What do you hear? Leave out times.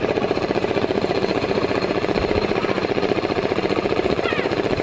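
An engine on a fishing boat running steadily, with a fast, even clatter.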